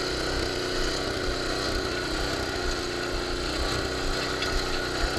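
Tecumseh 5-horsepower single-cylinder engine of a snowblower converted into a power wheelbarrow, running steadily while it drives the loaded barrow, about 250 pounds of cement, across grass.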